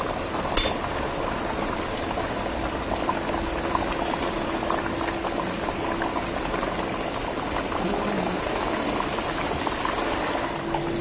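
White mulberry jam boiling in a large steel pot, a faint steady bubbling of thick syrup that is starting to reach its set. There is one sharp click about half a second in.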